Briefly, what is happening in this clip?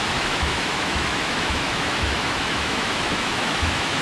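Steady rush of water from nearby cascading waterfalls.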